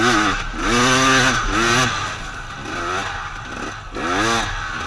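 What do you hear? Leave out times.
Two-stroke single-cylinder engine of a 2014 KTM 250 XC-W enduro bike, revving up and falling back over and over as it is ridden hard along the trail.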